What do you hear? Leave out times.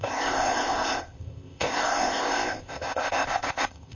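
Hand file rasping on the steel of a vintage hatchet-hammer multitool clamped in a vise.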